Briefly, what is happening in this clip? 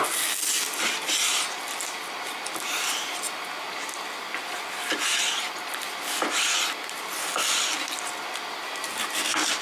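Chef's knife cutting raw chicken breast on a white cutting board: irregular knocks as the blade strikes the board.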